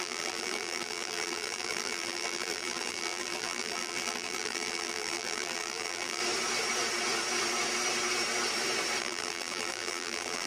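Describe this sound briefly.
Electric blender running steadily, grinding roasted chiles de árbol, garlic and onion in a little water into salsa.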